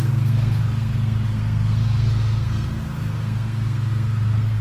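Steady low mechanical hum, like a motor running, swelling gently and slowly in loudness.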